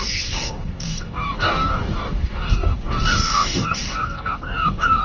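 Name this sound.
gull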